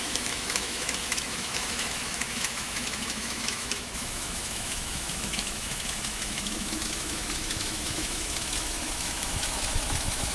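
Model-railway train, a steam locomotive hauling passenger coaches, running along the layout track. A steady faint hiss of small wheels on the rails is dotted with light irregular clicks, with a soft knock near the end.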